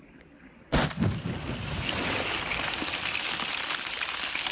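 A firework rocket bursting under thin ice with one sharp bang about half a second in, followed by a steady patter of ice shards and spray raining back down onto the ice and water.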